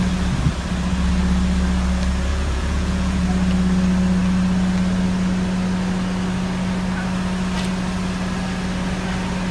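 A steady low mechanical hum with a constant pitch, like a machine or engine running, with a faint tick or two.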